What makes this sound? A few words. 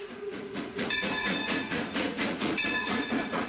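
steam locomotive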